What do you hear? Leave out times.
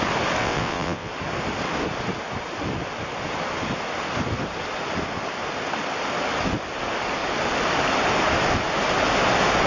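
Floodwater of the River Thames rushing through weir gates, a steady loud rush of churning water, with wind buffeting the microphone.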